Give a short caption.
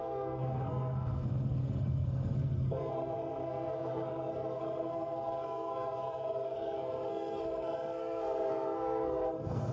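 CSX diesel freight locomotive's air horn blowing for a grade crossing over the engine's hum.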